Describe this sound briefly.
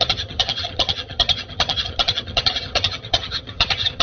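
1929 McCormick-Deering tractor being hand-cranked, with a few scattered clicks and knocks.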